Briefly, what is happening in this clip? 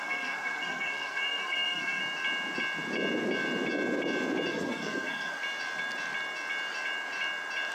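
Railroad grade crossing warning bell ringing steadily and rapidly with the gates down, signalling an approaching train.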